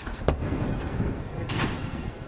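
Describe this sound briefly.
Aerial firework shells bursting.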